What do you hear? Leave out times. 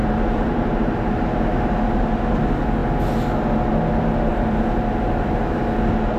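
Heavy diesel machinery running steadily.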